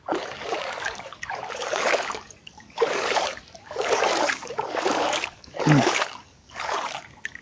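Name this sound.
wading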